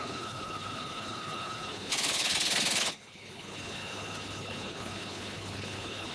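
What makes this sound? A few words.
machine gun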